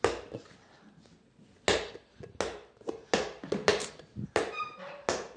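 A series of sharp, unevenly spaced knocks and thuds, about a dozen, with a brief squeak about four and a half seconds in.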